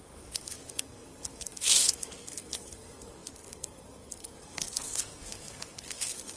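Footsteps of Jeffrey Campbell Shadow Stud heel-less platform shoes on concrete paving stones: irregular soft taps and scuffs of the soles, with one louder scrape about one and a half seconds in.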